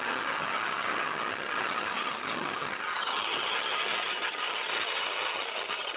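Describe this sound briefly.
Steel motorcycle lift rolled on its small casters across a rough asphalt driveway.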